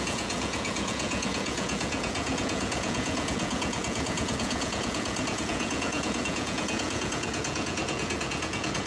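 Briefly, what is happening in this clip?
Meadows grist mill, powered by a Farmall Cub tractor, grinding dried corn into grits: a loud, steady, rapid mechanical rattle from the running mill and its shaking sifter screen.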